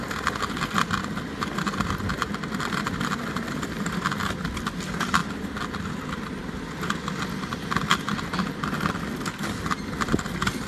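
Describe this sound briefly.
Garbage truck engine running steadily a short way up the street, with quick irregular taps and clicks close by throughout.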